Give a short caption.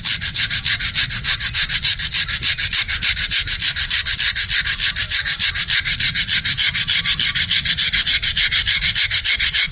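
Knife scraping and cutting the skin off young cassava roots: scattered clicks and scrapes over a low steady hum.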